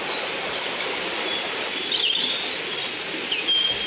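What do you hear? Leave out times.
Several small songbirds chirping and singing quick trills over the steady rush of a shallow, stony river.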